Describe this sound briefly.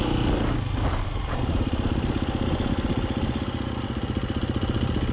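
Husqvarna FE350 four-stroke single-cylinder dirt bike engine running under way.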